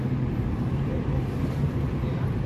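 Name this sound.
vehicle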